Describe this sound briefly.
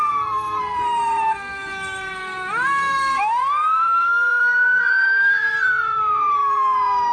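Fire truck sirens sounding together as the apparatus passes.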